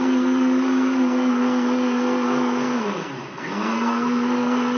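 Kitchen mixer grinder (mixie) running, churning milk cream (malai) with ice water to separate out butter for ghee. The motor gives a steady whine. About three seconds in it slows with a falling pitch, then picks up again to full speed.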